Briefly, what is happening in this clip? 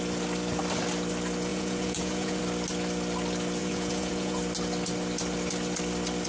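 A steady low hum runs throughout.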